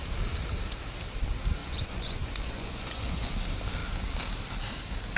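Open wood fire crackling, with a few scattered sharp pops, under chicken pieces roasting on sticks.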